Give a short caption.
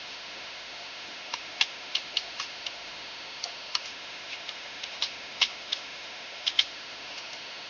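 Computer keyboard typing: fairly quiet, irregular keystroke clicks in short runs with brief pauses between them.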